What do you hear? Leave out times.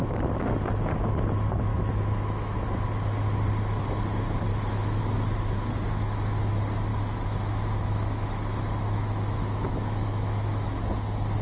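Lake passenger ferry under way.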